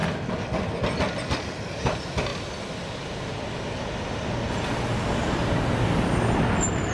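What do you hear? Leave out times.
A 1928 Peter Witt-type Milan tramcar (a 'Ventotto') running on street track.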